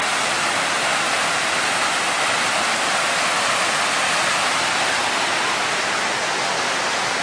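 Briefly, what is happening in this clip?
Large jungle waterfall pouring onto granite rock: a loud, steady rush of falling water.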